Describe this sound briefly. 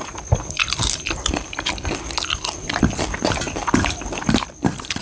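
Close-miked chewing and crunching of rice, curry and papad, with many small crackles and clicks. Fingers mix and scoop rice on a steel plate, with a few louder rustling swells.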